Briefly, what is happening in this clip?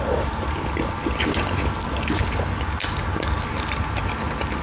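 Close-miked chewing of curry chicken wrapped in flatbread: soft, wet mouth sounds with scattered small clicks.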